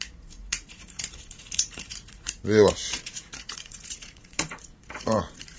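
Scattered sharp plastic clicks and crackles as the cylindrical lithium-ion cells of a laptop battery pack are prised out of its plastic case, where they are stuck down with double-sided tape.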